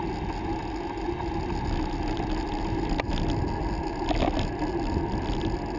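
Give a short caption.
Bicycle coasting downhill on pavement: wind rushing over the camera microphone and the tyres humming on the asphalt.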